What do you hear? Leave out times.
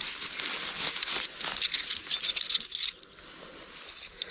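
Fabric stuff sack rustling as a bundle of metal Amok tent pegs is pulled out, the pegs clinking and rattling against each other.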